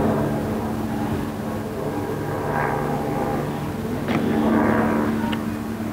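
Steady low hum of a vehicle engine running in the background, with a couple of light taps in the second half.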